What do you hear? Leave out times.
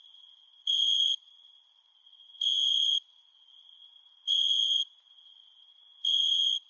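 Night crickets: a steady high-pitched trill from a chorus.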